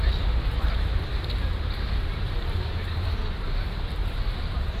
臺南公園, Tainan City - walking in the Park
in the Park, Many old people gathered, Do aerobics, Beat the foot
18 February 2017, 16:47